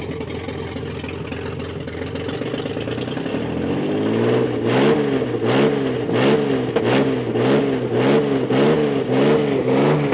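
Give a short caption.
Old carburetted Ford 3-litre V6 petrol engine running steadily at idle with the bonnet open.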